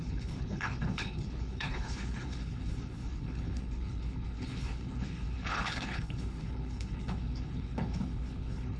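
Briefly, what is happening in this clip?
Steady low hum with scattered short clinks of a fork against a frying pan while cookies fry.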